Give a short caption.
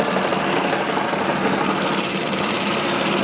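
Mattress tape-edge machine's Typical-brand industrial sewing head running steadily, stitching the binding tape around a mattress edge.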